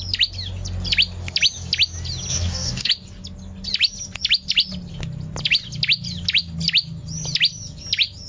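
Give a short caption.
Bar-winged prinia calling.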